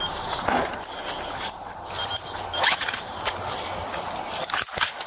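Body-worn camera picking up the wearer's own movement: rustling of clothing and gear against the microphone, footsteps, and several sharp knocks as a rifle is taken out of a police SUV's cargo area and carried off.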